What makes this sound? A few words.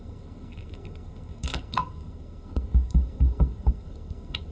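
cat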